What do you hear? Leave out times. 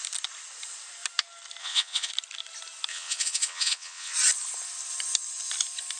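Drawknife shaving wood held in a shaving horse.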